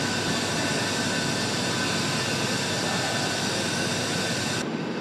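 Steady machinery and ventilation noise of an aircraft assembly hall: a dense hiss with a few faint steady hums. Its higher part drops away abruptly about four and a half seconds in.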